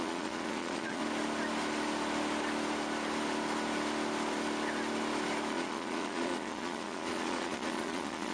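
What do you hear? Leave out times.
Outboard motor of a small launch running steadily at an even pitch, with a constant hum.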